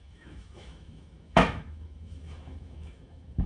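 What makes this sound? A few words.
robot mop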